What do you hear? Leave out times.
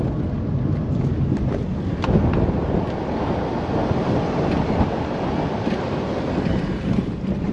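Car driving along a paved road.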